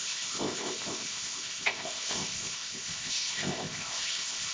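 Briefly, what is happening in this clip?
Sliced onions and green chillies sizzling in hot oil in a frying pan, fried down for beresta (crisp fried onion), with a spatula scraping and stirring through them at intervals.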